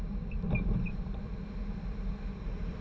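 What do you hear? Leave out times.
Wind rushing over a hang glider's wing-mounted camera in flight, a steady low buffeting.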